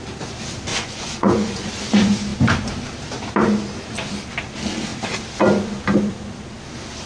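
Wooden spatula knocking against the side of a metal pot while stirring a thick milk-and-sugar mixture: about six irregular knocks, each with a short ring from the pot.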